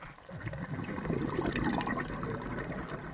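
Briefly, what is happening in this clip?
Scuba diver breathing through a regulator underwater.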